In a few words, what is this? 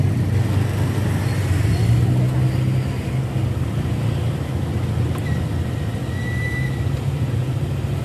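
motorcycle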